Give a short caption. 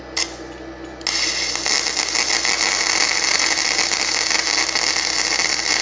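Flux-core MIG welding arc from a YesWelder FLUX-123PRO running gasless flux-core wire.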